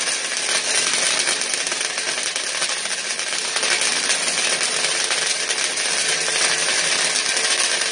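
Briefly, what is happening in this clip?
Electric arc welder crackling steadily as a weld bead is run on steel.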